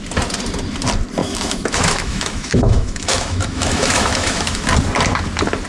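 Cloth and mesh bags rustling as belongings are handled and rummaged through, with a dull thump about two and a half seconds in.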